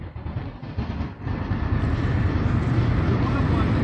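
Street traffic noise: a steady low rumble that swells about one and a half seconds in and then holds.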